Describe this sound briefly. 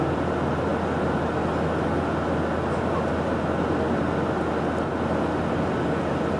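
Steady cabin noise of a jet airliner at cruise altitude, the engine and rushing airflow heard from inside at a window seat over the wing. It is a loud, even rush with a low hum underneath and no changes.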